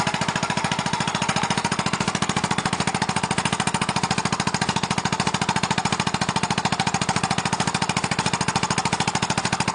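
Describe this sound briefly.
Homemade compressed-air engine, a weed whacker's two-stroke engine converted to run on air, running fast with a rapid, steady chatter of exhaust puffs.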